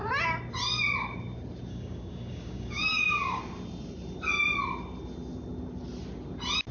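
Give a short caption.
Cat meows played back from a recording of cat sounds.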